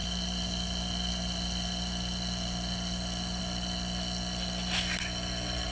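Steady hum of saltwater aquarium pumps, heard through a camera submerged in the tank, with a faint high whine over it. A sharp click comes about five seconds in and a low knock near the end.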